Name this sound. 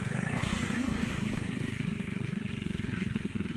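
engine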